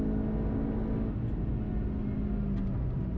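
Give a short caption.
VW Golf 7.5 GTI TCR's turbocharged 2.0-litre four-cylinder heard from inside the cabin.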